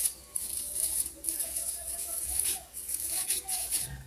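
Thin plastic sheet crinkling and rustling in short, irregular bursts as hands roll raw chicken sausage mixture up in it.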